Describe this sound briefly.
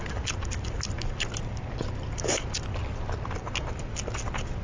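Close-up chewing and wet mouth clicks of someone eating masala-coated boiled eggs.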